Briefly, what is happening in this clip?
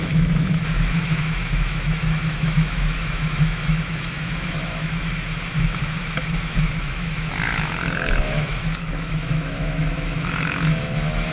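Dirt bike engine running steadily while riding along a dirt road, its note wavering up and down a little with the throttle.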